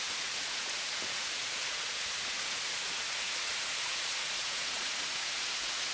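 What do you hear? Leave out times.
Small waterfall spilling in thin streams down tiered rock ledges.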